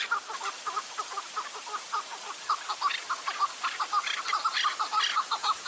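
Chukar partridges calling: a fast run of short, repeated clucking notes, about four or five a second, growing louder past the middle.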